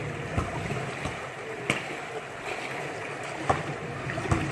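Pool water splashing and churning as a dolphin tows two swimmers through it, with a few sharp clicks scattered through it.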